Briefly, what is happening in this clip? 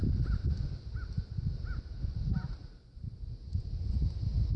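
Wind buffeting the microphone in uneven gusts.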